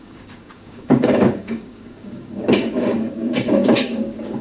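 Knocks and clatter of things being handled in a kitchen wall cupboard, in short bursts: one a little after a second in, then a busier run of knocks from about three to four seconds in.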